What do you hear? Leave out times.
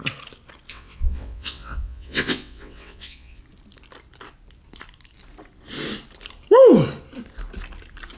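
A person chewing and biting into saucy chicken wings, with scattered short wet smacks and clicks.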